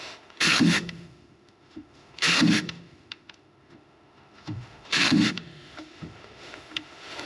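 Makita DST221Z 18 V cordless stapler firing three times, roughly two to three seconds apart, each shot lasting under half a second, driving staples over a wire into old oak. Faint clicks of handling come between the shots.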